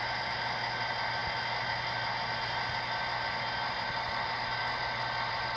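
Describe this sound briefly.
HO scale model diesel locomotive running slowly and steadily, a constant whir and hum with a faint hiss.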